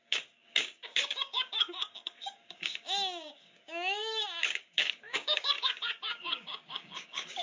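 Baby laughing, with two long high squeals that rise and fall about two and a half and three and a half seconds in, then quick, choppy giggles.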